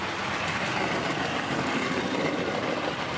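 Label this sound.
model train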